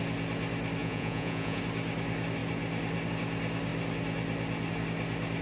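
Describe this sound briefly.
A steady low mechanical hum with several fixed low tones that hold even throughout.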